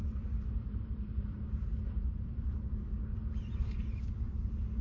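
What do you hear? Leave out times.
Boat engine running steadily: a low rumble with a constant hum.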